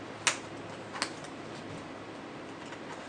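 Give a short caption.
Sharp plastic clicks as a System76 Oryx Pro laptop's keyboard deck is pressed down into place by hand.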